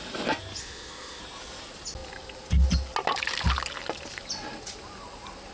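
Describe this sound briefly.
Water sloshing and pouring as a bowl is dipped into a large aluminium pot of water.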